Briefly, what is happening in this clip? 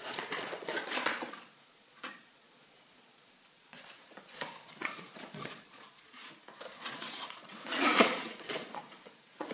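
Cardboard box and packing being handled by hand: irregular rustling, scraping and light knocks in several bursts with short quiet gaps between them.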